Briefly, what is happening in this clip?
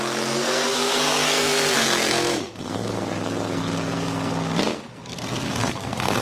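Supercharged engine of a 1933 Willys AA/GS gasser held high in a burnout, its pitch wavering over the tyre-spin noise.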